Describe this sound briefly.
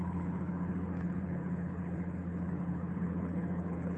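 Nissan Patrol TD42T's 4.2-litre inline-six turbo diesel, breathing through a 3-inch straight-through exhaust, heard from inside the cabin while driving.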